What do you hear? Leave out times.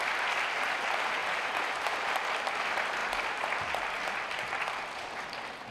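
Audience applauding steadily.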